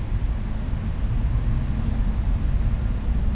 N Mission Rd, Los Angeles, CA, USA - Piggyback Yard
A current railroad yard, this large parcel is favored for a future ecological restoration.